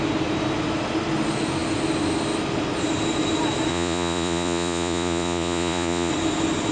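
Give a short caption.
Komatsu hydraulic excavator's diesel engine running steadily at close range.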